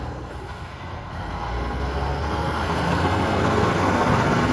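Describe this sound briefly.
Heavy diesel trucks passing along a street.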